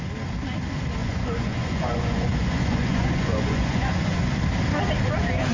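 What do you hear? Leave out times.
Steady low rumble and air hiss inside a parked Boeing 737-700 cabin.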